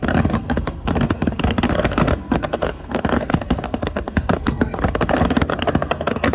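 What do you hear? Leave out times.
Aerial fireworks display: a rapid, near-continuous barrage of bangs and crackling shell bursts, with spectators' voices in the crowd.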